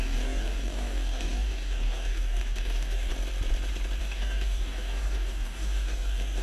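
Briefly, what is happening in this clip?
Dirt bike engine under way, its pitch rising and falling again and again as the throttle is opened and closed over rough trail, with a heavy low rumble underneath.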